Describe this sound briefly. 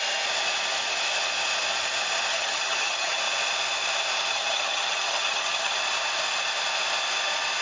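Spindle of a 5-axis CNC router running steadily while a thin engraving bit mills a relief into a stone block: a steady high-pitched tone over an even hiss.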